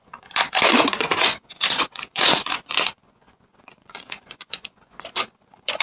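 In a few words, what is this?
plastic wrap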